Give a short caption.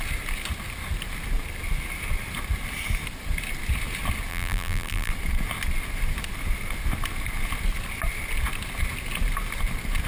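Mountain bike ridden fast down a dirt singletrack: wind buffeting the camera's microphone over a steady low rumble of the tyres on the dirt, with frequent sharp clicks and rattles as the bike jolts over bumps.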